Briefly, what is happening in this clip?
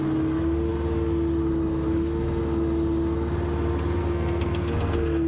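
Wheeled excavator running under load: a steady diesel engine with a strong, even whine on top.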